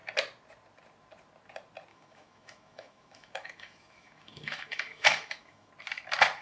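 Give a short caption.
Irregular clicks and short scrapes of hard plastic being handled: AAA batteries being pressed into a toy bulldozer's battery compartment, the plastic cover clipped on and a small screwdriver working on its screw. The clicks come in small clusters with pauses between.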